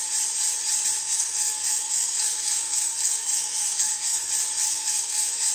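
Aillio Bullet drum coffee roaster running mid-roast: coffee beans tumbling in the rotating drum make a steady, rhythmically pulsing rushing hiss, with a thin steady whine from the machine underneath.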